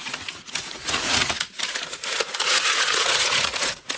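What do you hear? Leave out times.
Crumpled brown kraft packing paper crinkling and crackling as a wrapped item is lifted out of a cardboard box and unwrapped by hand.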